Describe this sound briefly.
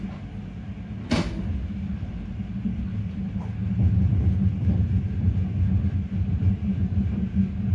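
Toyama Chihō Railway 10030-series electric train heard from inside the cab as it slows into a station and stops. A low, steady rumble grows quieter as the train loses speed, and a few sharp clacks of the wheels over rail joints come through along the way.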